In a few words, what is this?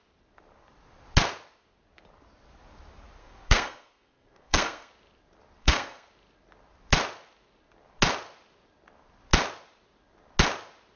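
pistol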